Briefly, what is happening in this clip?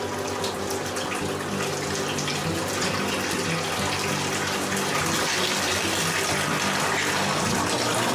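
Liquid corn mash (wort) running from the spigot of a cooler mash tun and splashing into a plastic fermentation bucket as it is sparged over.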